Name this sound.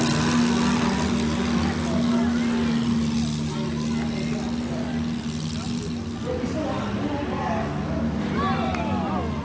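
car engine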